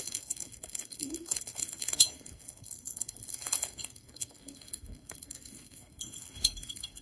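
Crisp, flaky baked puff pastry crackling and crumbling as hands pull it apart, in a run of small crackles with one sharp crack about two seconds in.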